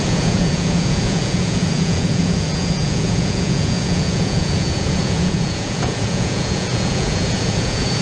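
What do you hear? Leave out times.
Aero L-29 Delfín's Motorlet M-701 turbojet heard from inside the closed cockpit in flight: a steady high whine over a continuous rush of engine and air noise.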